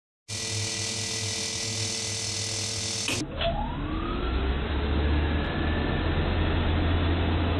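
Small black metal desk fan switched on with a sharp click about three seconds in. Its motor spins up with a rising whine that levels off, then runs steadily with an airy rush and a low hum. Before the click there is a steady hum.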